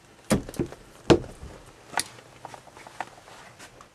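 Wooden cupboard door in a motorhome being handled: a series of knocks and clicks, the loudest about half a second and a second and a quarter in, then a run of lighter clicks.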